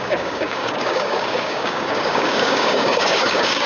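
Dogs wading and running through shallow water, their legs splashing in a steady wash of noise, with a few sharper splashes about three seconds in.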